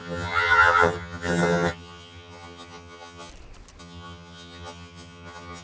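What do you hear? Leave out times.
Horses' hooves clopping in a steady scatter of clicks.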